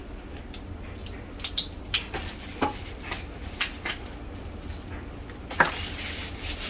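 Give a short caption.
Hard plastic parts of a microwave bottle sterilizer knocking and clicking as they are handled, about seven separate sharp knocks.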